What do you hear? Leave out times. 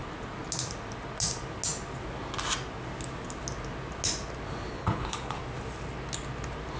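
Plastic Lego pieces clicking and rattling as they are handled and snapped together, in irregular sharp clicks over a faint steady hum.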